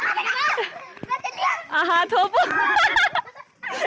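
Young girls' excited high-pitched shouts and calls as they play a chasing game, in several bursts with a short lull about a second in.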